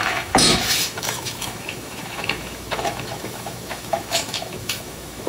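A person sipping lemonade through a straw from a lidded fountain cup, with faint mouth clicks and swallows. One short, loud rattle about half a second in as the cup is lifted.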